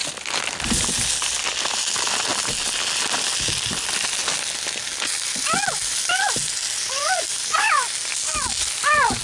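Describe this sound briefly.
Sausages and peppers sizzling in a wok as they are stir-fried over a small fire, with scattered clicks.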